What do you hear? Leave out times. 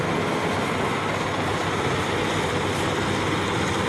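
Heavy diesel engines of motor scrapers running steadily under load as a push-pull pair cuts and loads dirt, a constant engine roar and rumble with no breaks.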